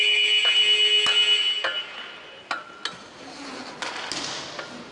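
Arena buzzer sounding a loud, steady, high-pitched tone that cuts off about two seconds in, followed by a few sharp knocks.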